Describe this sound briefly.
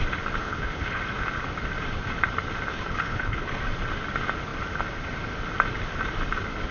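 Fat bike tyres rolling steadily over a dirt path, giving a constant hum over low rumble.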